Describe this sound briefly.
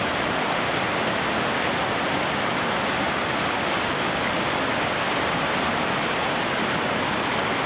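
Merced River's white water rushing through the Happy Isles rapids: a loud, steady rush with no let-up.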